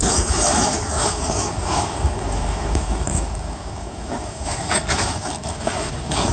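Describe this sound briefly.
Scuffing, rustling steps on loose ground.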